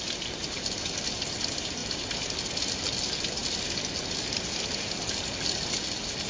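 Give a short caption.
Heavy rain falling steadily on a tent, an even rushing hiss.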